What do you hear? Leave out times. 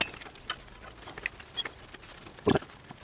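Light, scattered clicks and ticks of a hand tool and metal parts as a bicycle's handlebar stem bolts are loosened.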